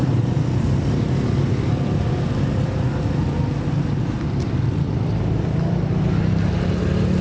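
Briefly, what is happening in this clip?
Road traffic, mostly motorcycles and cars passing by, a steady low rumble of engines and tyres.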